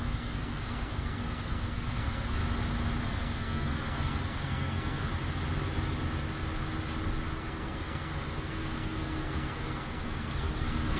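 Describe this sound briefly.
Scania OmniCity bus engine heard from inside the passenger saloon, running under load with a thrashy note that shifts and swells several times as the bus drives along.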